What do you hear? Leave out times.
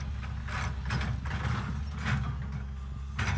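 L&T-Komatsu PC200 hydraulic excavator's diesel engine running steadily under digging load while its bucket teeth scrape and grind against rock and soil in a series of short crunching scrapes.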